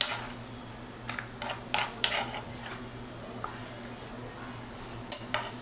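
Kitchen knife clicking and tapping on a plastic cutting board as chopped green pepper is gathered up and dropped into a steel pot: a few scattered clicks, the loudest cluster about one and a half seconds in and another near the end, over a steady low hum.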